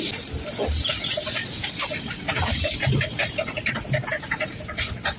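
A steady mechanical hum with hiss, which cuts off abruptly under half a second in. After it come faint scattered clicks and short, repeated animal calls.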